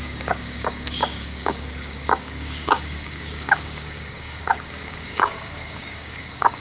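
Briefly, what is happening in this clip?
Broody hen shifting on her eggs in a straw nest.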